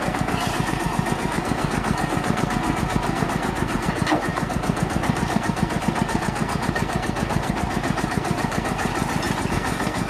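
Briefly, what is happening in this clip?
Kubota KRT 140 small tractor's single-cylinder diesel engine running steadily with a rapid chugging beat.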